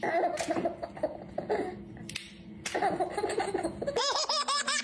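A baby laughing in bursts, broken by a few sharp snaps of vegetable stalks being broken by hand. Near the end the laughter turns into a fast run of high-pitched giggles.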